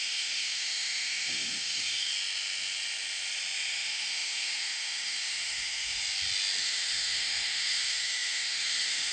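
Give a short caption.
Electric sheep-shearing handpiece running steadily, the cutter buzzing through a ram lamb's fleece.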